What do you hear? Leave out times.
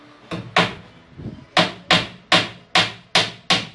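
Hammer nailing into a plywood panel. A few scattered taps come first.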